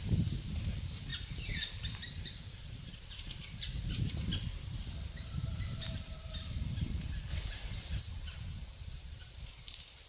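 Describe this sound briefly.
Ingram's squirrel gnawing a hard jerivá (queen palm) nut, its teeth rasping on the shell in short, sharp, irregular clicks and scrapes.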